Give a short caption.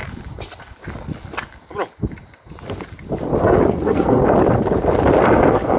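Footsteps and a dog's paws crunching on loose gravel.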